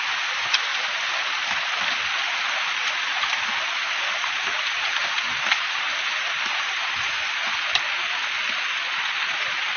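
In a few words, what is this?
rain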